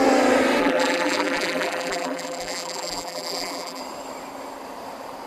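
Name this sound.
quadcopter drone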